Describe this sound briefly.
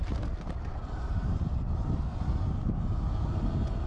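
Riding noise from a Sur Ron X electric dirt bike on dirt singletrack: wind rushing over the microphone, tyres and drivetrain running on the trail, and scattered ticks from gravel and stones, with no engine note because the bike is electric.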